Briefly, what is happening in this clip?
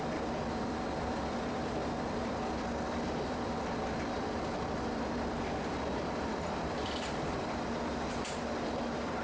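Ex-JNR KiHa 30 series diesel railcar (Kanto Railway KiHa 101) running under way, heard from inside the cab: a steady engine hum blended with the running noise of wheels on rail.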